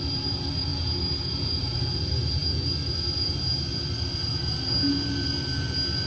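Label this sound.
soundscape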